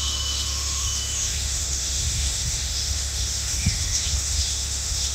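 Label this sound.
tuning fork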